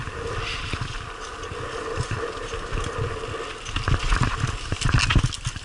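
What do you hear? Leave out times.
Mountain bike descending a rough gravel track, heard from a helmet-mounted camera: tyres crunching over loose stones, with frequent irregular knocks and rattles as the bike hits bumps, over a steady low rumble of wind on the microphone.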